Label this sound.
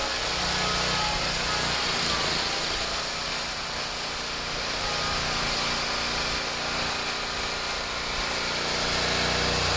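lawn mower engine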